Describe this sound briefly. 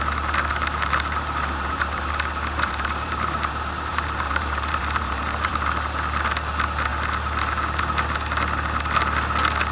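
Microlight aircraft's propeller engine running steadily at idle on the ground.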